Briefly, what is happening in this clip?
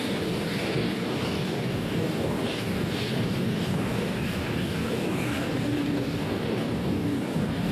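Freight train wagons, car transporters and covered sliding-wall wagons, rolling steadily past: a continuous rumble of steel wheels on the rails with clickety-clack over the rail joints.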